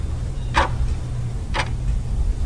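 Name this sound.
clock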